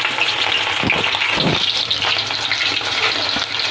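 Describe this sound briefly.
Masala-coated prawns deep-frying in hot oil in a steel kadai: a dense, crackling sizzle as the freshly added prawns hit the oil.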